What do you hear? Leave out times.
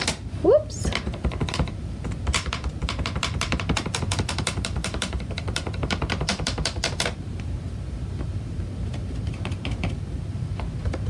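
A makeup sponge loaded with paint is dabbed rapidly on a thin laser-cut wooden pumpkin cutout.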